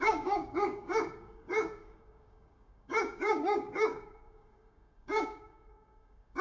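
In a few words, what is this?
dog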